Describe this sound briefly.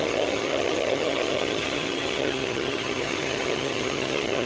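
Oster countertop blender running at speed, blending fresh corn kernels and eggs into a batter: a loud, steady motor whine with a hiss of churning liquid.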